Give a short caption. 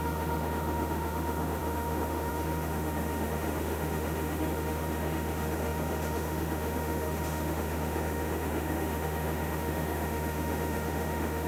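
Combine harvester and tractor diesel engines running steadily while the harvester unloads rice paddy through its auger: a constant low drone with a few steady higher whines above it.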